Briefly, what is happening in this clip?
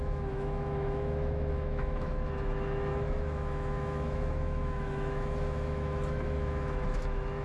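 Hitachi ZX48U mini excavator's diesel engine running steadily under working load, with a steady whine held on top as the boom and bucket dig.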